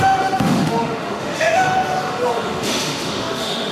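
Basketballs bouncing and being handled on a hardwood gym court, with the echo of a large hall.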